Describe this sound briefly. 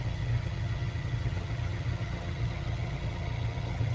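Car engine running at low speed as the car creeps forward, a low steady rumble that steps up and down in level several times.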